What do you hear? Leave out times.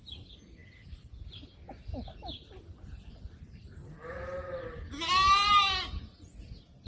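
Sheep bleating.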